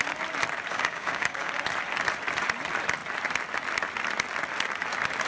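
Large stadium crowd applauding in a sustained ovation: dense, steady clapping from thousands of spectators.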